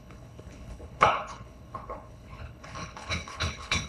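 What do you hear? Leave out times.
Knife chopping green onions on a wooden cutting board.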